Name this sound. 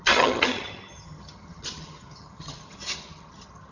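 metal parts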